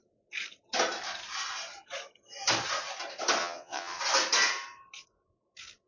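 Kitchen knife cutting a tomato held in the hand over a plate: a series of short cutting and scraping noises, two of them running on for a second or more.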